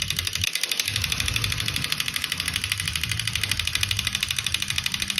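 Homemade 3D-printed electric fan motor with iron-cored copper-wire coils running, making a rapid, even ticking over a low hum.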